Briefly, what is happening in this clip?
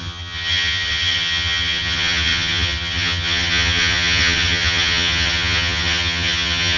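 Wind rushing over the microphone of a moving motorcycle, with the low buffeting that riding at speed gives.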